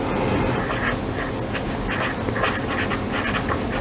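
Felt-tip pen writing a word on paper: faint, short scratching strokes, mostly from about a second in.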